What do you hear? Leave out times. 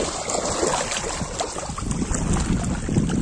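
Water splashing and sloshing as a person wades through a shallow pond, with wind rumbling on the microphone.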